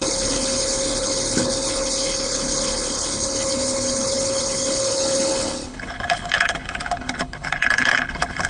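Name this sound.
electric motor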